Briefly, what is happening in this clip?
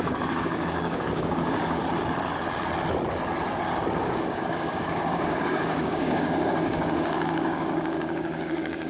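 Bell 206 JetRanger-type light turbine helicopter running with its two-bladed rotor turning, a steady high turbine whine over the rotor's rumble, as it lifts off and flies away.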